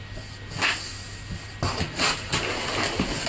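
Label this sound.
cardboard box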